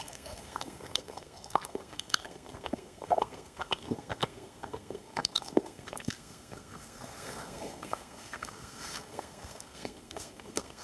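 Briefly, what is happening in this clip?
Close-miked mouth sounds of a person eating cotton candy: a dense, irregular run of short clicks and smacks from lips and tongue as he chews tufts of spun sugar.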